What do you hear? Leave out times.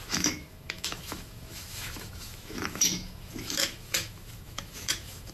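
Hand hammer heading a copper rivet in a steel rivet-heading tool on an anvil.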